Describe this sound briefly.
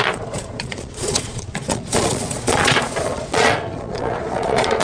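Foosball table in play.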